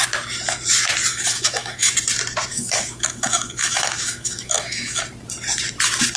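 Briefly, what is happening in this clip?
Fingers picking and scratching at small plastic-and-card packaging: irregular crinkles, scrapes and small clicks.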